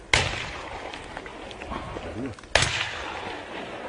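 Two shotgun shots about two and a half seconds apart, each a sharp crack with a short echoing tail.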